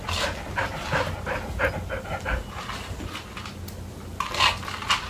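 A puppy panting faintly, with short soft sounds now and then.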